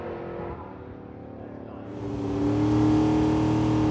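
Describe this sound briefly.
Two drag-race cars rumbling loudly on the starting line.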